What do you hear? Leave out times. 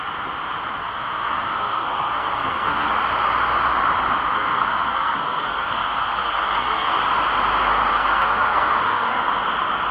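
Steady rushing road noise heard from a camera on a moving bicycle.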